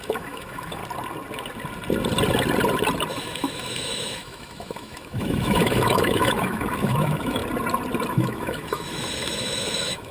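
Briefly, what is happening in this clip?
A scuba diver breathing through an open-circuit regulator, heard underwater.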